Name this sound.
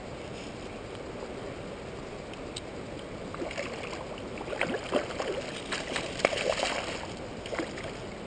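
fish splashing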